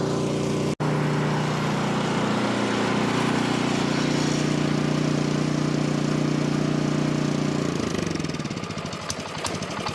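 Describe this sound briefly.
Ariens Snow-Tek 24 snowblower's LCT single-cylinder four-stroke engine running at a steady speed on half choke with no surging, its carburettor main jet freshly cleared with a micro drill bit to cure a surge; it sounds better.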